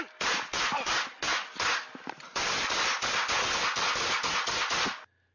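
A man shouts briefly, then police officers' guns fire a rapid volley of about twenty shots, irregular at first and then about four a second, picked up by a police body camera's microphone.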